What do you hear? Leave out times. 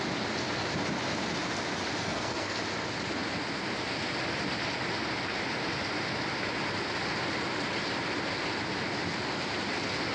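Heavy rain pouring steadily onto a paved courtyard and running off roof edges, a constant loud hiss.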